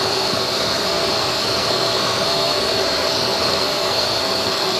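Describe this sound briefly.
2005 Honda Pilot's 3.5-litre VTEC V6 running steadily at idle, a constant engine hum with a thin steady whine over it.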